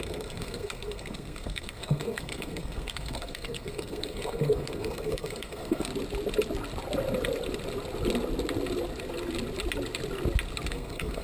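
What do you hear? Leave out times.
Underwater ambience picked up through an action camera's waterproof housing: a muffled wash of water with scattered faint clicks and crackles throughout.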